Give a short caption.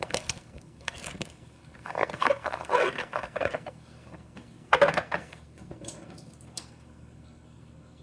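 Salted daikon radish cubes handled in a bowl.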